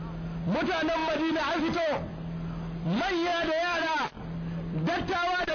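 A man's voice preaching in three phrases. A steady low hum is heard in the pauses between the phrases.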